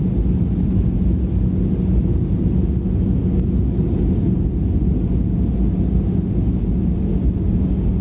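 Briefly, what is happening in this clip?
Cabin noise in an Airbus A320 during landing: a steady low roar of the engines and airflow with a constant hum.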